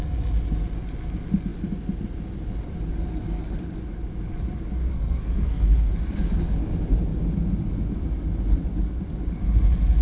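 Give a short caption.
Drift trike coasting downhill on a wet asphalt road.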